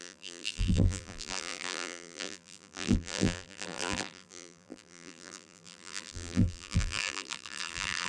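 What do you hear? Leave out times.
Sandpaper rubbing steadily by hand inside the port of a Predator 420cc cylinder head, smoothing it out after porting.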